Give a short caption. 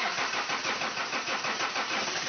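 Toyota D-4D 2.0 common-rail turbodiesel being started.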